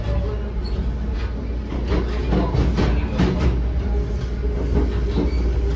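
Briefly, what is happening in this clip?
Inside a moving NJ Transit Comet passenger coach: steady low rumble of the car on the track, with irregular clicks and clacks of the wheels over rail joints and switches.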